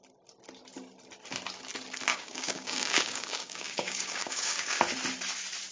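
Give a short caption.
Clear plastic shrink wrap crinkling as it is peeled off a cardboard product box.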